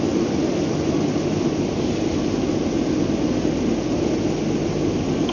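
Steady, even rumble of the Trieste–Opicina tram running along the funicular section of its line, with no rise or fall in level.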